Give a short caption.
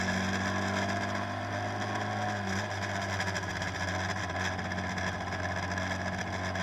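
A tour boat's engine running steadily with a low hum, under an even rushing noise that swells and eases.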